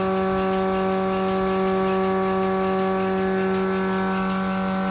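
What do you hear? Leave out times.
Mini milking machine's vacuum pump motor running with a steady hum while the teat cups are on a cow.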